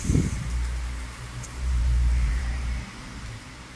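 A deep low rumble with a short thump about a third of a second in. It grows louder for about a second near the middle, then cuts off suddenly.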